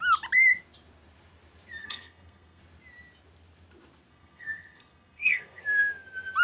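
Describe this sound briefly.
Kaso-kaso songbird whistling in short clear phrases.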